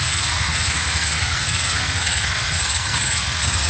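An insect chirping: short, very high, rapidly pulsed trills repeating about twice a second, over a faint steady outdoor hiss and a low rumble.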